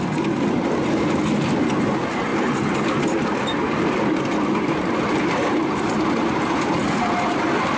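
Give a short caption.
Miniature railway train running: a steady rumble and rattle of wheels on the track, heard from aboard.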